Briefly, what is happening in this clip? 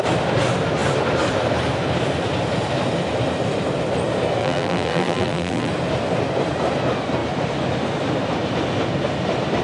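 Beyer Garratt steam locomotive 6029 working a passenger train, growing steadily louder as it approaches.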